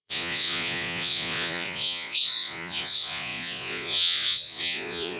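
Birds chirping in a steady string of quick, high chirps, about two a second, with a couple of faint low coos in the second half.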